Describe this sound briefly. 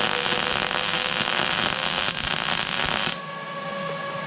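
Lincoln Power MIG 260 MIG welder running a bead with 0.035 solid wire under argon/CO2 shielding gas.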